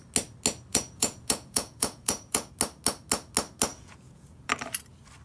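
Hammer striking a grommet setting tool in a quick, even series of about three to four blows a second, each with a short metallic ring, stopping about three and a half seconds in. The blows are flaring a 1/2-inch metal grommet into a canvas drop cloth laid over cardboard.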